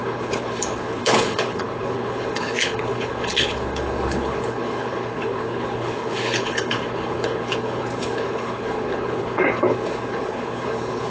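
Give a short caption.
Scattered kitchen clatter: a few short clinks and knocks of utensils and cookware.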